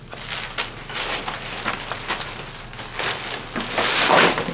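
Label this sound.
plastic bag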